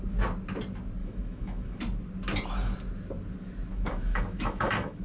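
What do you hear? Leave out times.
Irregular metal knocks and clunks from the pistons being pushed up by hand in the bare cylinder block of a Ford Lehman diesel, head removed.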